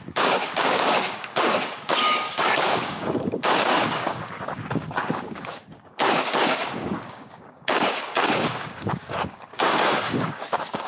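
CZ Shadow 2 9mm pistol fired in a fast string of shots. The shooting stops briefly about six and again about seven and a half seconds in, then picks up again.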